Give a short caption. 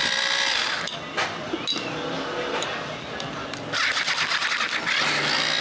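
Cordless drill-driver backing out the screws of a bullet tweeter's horn rim.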